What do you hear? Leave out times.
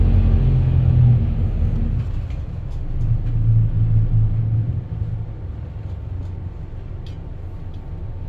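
City bus engine heard from inside the cabin.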